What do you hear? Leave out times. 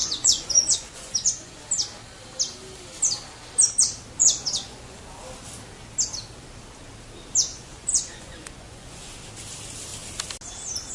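Saffron finch (canário-da-terra) calling.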